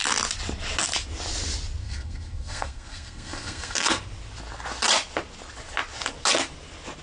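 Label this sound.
fabric tearing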